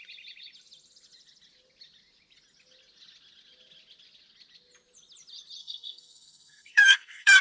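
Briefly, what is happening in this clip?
Turkey yelping.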